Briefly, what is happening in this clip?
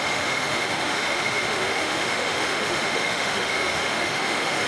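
Bottling-line machinery running steadily: an unbroken loud machine noise with a constant high-pitched whine over a low hum.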